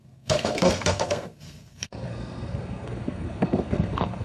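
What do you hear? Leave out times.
Domestic cat meowing: a few faint short mews.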